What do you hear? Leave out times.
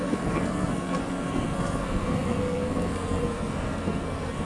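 Komatsu GD675 motor grader's diesel engine running steadily, its pitch and load shifting as the grader works the slope.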